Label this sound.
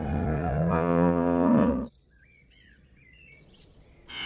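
farm animals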